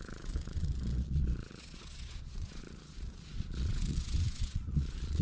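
A tabby-and-white stray cat purring steadily while its chin is scratched, with a soft hiss coming and going over it.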